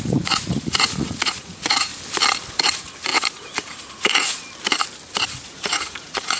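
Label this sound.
dry grass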